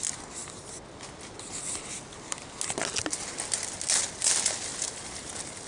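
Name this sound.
dry brush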